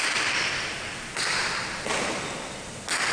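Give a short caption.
Jai alai pelota hitting the court's walls and floor during a rally.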